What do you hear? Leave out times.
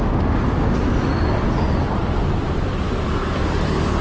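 City street traffic noise, a steady wash of passing cars and scooters, with low wind rumble on the microphone of a moving bicycle.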